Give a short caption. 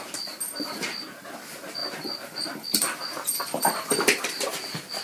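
An Australian cattle dog and a white bull terrier play-fighting, with a steady run of short, irregular play noises from the dogs and scuffling on a rug and wooden floor.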